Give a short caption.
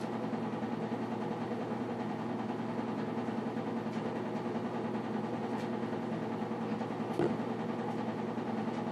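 A steady mechanical hum, with several sharp knocks of plastic baby bottles and caps being handled and set down on a table.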